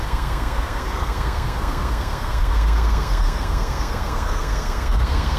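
Wind buffeting the microphone as a low rumble that swells in gusts about halfway through and again near the end. Faint, high bird chirps repeat throughout.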